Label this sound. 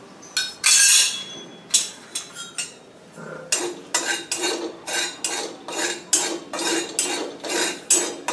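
spatula in pan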